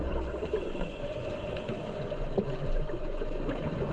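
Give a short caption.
Underwater sound heard through a camera housing: gurgling bubbles and rushing water, the diver's regulator exhaust.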